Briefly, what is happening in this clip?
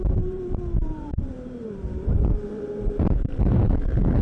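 Honda ADV 160 scooter's single-cylinder engine running under way, with wind buffeting the microphone.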